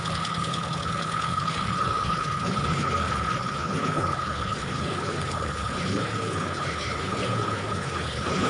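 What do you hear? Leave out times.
Suzuki T120SS fuel-injected four-cylinder engine idling.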